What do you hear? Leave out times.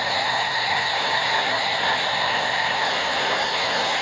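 John Deere 6320 tractor's diesel engine working under load as it pulls a four-furrow plough through the soil, growing steadily louder as it approaches.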